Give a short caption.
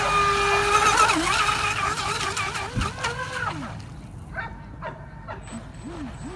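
Proboat Recoil 17 RC boat's brushless motor whining at speed, the pitch wavering and bending as the boat runs and turns, with the hiss of the hull through the water.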